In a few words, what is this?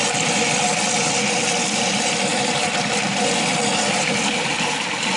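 water pouring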